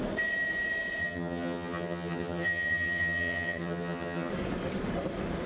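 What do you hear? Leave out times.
Manx Electric Railway tramcar running on its track, with a steady motor hum and the rumble and rattle of the car.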